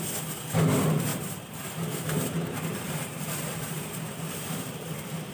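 Thin plastic carrier bag rustling and crinkling as it is shaken open and handled, with a louder crinkle about a second in, over a steady low hum.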